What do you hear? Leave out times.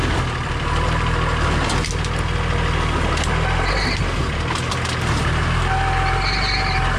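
Four-wheel drive's engine working under load at crawling speed, revving up and easing off over and over as it climbs over rocks.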